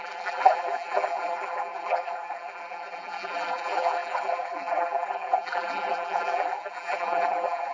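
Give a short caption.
Water sloshing and gurgling, uneven and continuous.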